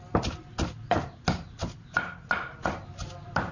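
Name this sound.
mortar and pestle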